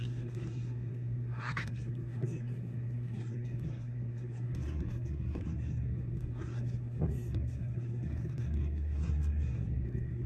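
Knitting needles and yarn being worked stitch by stitch: faint scratches and soft ticks as the needles slide and tap, over a steady low hum.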